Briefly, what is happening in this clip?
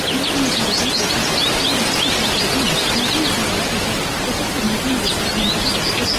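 Birds chirping and singing in scattered clusters over a steady background hiss, with a faint low murmur beneath.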